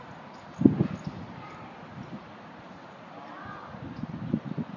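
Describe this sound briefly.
Small birds chirping in quick, very high-pitched clusters over a steady outdoor background, with a few short low bursts.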